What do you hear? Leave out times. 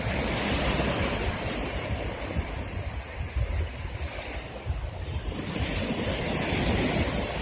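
Small sea waves breaking and washing up a sandy shore.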